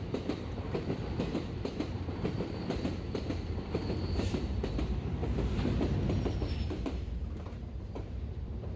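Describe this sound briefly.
EXO commuter train of bilevel coaches passing below.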